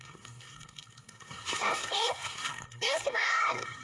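A young child's high voice: two short vocal sounds about two seconds in and a longer, louder one near the end. Before them, faint rustling of plastic snack packets being handled.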